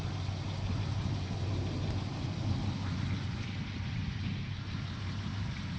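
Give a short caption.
Ram pickup's Hemi V8 running steadily, idling and creeping along.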